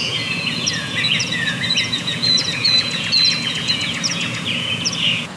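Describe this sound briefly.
Many birds chirping and calling over one another in a dense chorus.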